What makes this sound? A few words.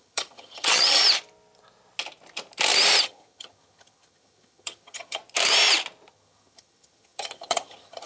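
cordless drill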